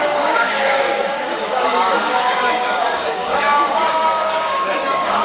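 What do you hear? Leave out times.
Many voices talking at once in a steady babble, with no single speaker standing out.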